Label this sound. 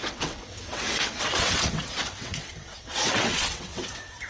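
footsteps in vegetation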